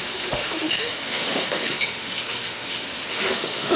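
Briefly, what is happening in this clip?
Metal forks clinking and scraping against plates as people eat, a few short taps scattered through, over a steady hiss.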